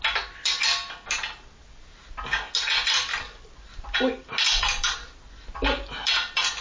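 Socket ratchet working a nut on a through-bolt, its pawl clicking in short bursts, one burst every second or two, as the bolt is drawn tight to pull the shrinker-stretcher's top and bottom jaws into line.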